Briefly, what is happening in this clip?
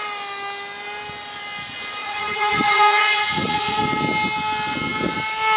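Ultra micro RC jet model's small motor whining in flight, its pitch rising and falling with the throttle and its loudness swelling and fading as it flies nearer and farther. Short low rumbles come and go beneath it.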